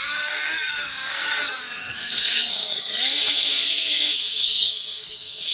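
Nitro engine of a 1/8-scale RC monster truck heard from a distance, revving up and down as it is driven, its pitch rising and falling several times.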